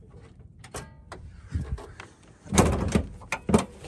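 Car hood being opened: a few light clicks, then a loud clunk and rattle about three seconds in, and a second sharp clunk just before the end.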